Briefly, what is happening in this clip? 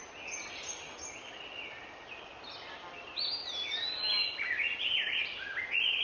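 Several birds chirping and singing.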